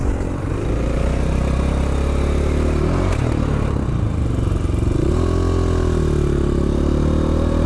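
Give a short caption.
KTM 500 EXC single-cylinder four-stroke engine being ridden, its pitch rising and falling again and again with the throttle, over a steady rush of wind.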